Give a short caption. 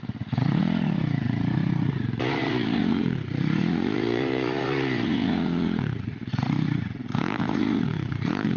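Apollo RFZ pit bike's single-cylinder four-stroke engine revving up and down again and again as it is ridden hard.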